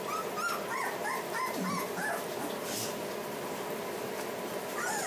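Newborn blue pit bull puppies squeaking faintly: a run of about six short, high cries in quick succession, then a few more near the end.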